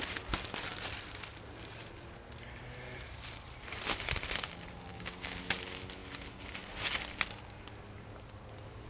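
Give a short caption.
Dry leaf litter rustling and crackling in irregular bursts as it is stepped through and disturbed.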